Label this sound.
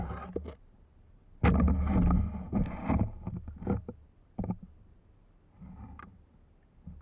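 water splashing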